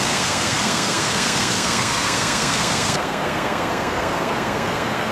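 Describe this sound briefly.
Steady rush of falling water from a waterfall inside a cave.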